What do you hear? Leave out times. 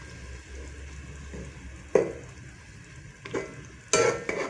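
Crushed tomatoes frying in hot oil in a metal pot as a metal ladle stirs them: a low sizzle, broken by sharp clinks of the ladle against the pot.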